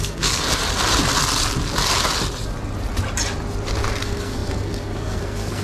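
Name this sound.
wrapping paper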